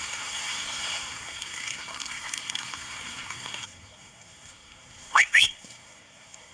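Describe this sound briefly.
Water splashing and trickling as hands scoop and rub in a shallow mountain stream.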